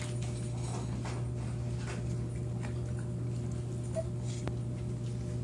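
Lagotto Romagnolo puppies playing and scuffling on a blanket: scattered faint clicks and one brief small puppy squeak a little past the middle, over a steady low hum.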